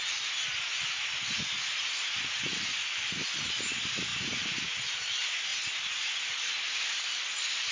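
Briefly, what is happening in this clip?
A huge flock of thousands of small birds perched in bare trees, all calling at once in a dense, steady chatter that blends into a hiss.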